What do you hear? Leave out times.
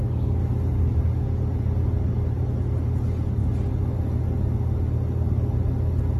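Steady low hum of commercial kitchen equipment.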